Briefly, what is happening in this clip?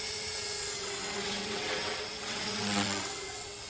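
Align T-Rex 450 Pro electric RC helicopter flying: the whine of its motor and the whir of its rotor blades, swelling and shifting in pitch several times as it manoeuvres.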